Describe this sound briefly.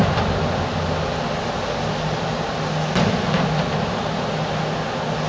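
Aerial fireworks shells bursting in the distance.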